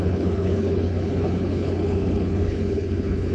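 A steady, low mechanical hum with a constant tone, as of a motor or engine running without change.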